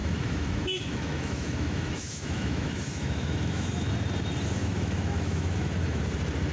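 Steady engine and rushing wind noise from a motorcycle on the move, with a brief horn toot about half a second in.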